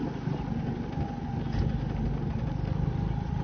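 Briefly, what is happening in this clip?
Motor vehicle engine running steadily at low speed, a low rumble.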